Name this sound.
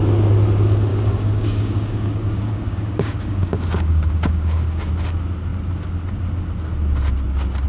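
car engine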